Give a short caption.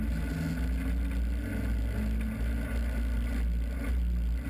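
Hobby stock race car's engine heard from inside the cockpit, running hard at racing speed. Its pitch rises and falls as the driver lifts off and gets back on the throttle through the turns, over a heavy low rumble, loud enough to nearly overload the recording.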